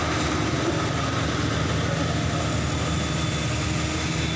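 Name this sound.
truck engine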